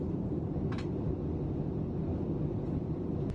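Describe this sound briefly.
Steady drone of an airliner cabin in flight, the engines and airflow heard from inside at a window seat.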